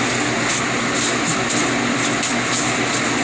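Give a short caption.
Steady background hum of a running fan-like appliance, with a few faint light ticks of dough being handled in a plastic-gloved hand.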